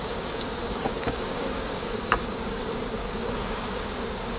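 Honeybees buzzing steadily from an open hive. A few light clicks sound, the sharpest about two seconds in, as a hive tool pries a frame loose and it is lifted out.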